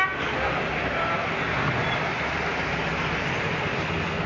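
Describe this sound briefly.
Engines of 1950s American convertibles running as the cars pull away slowly one after another, a steady low rumble, with car horns tooting.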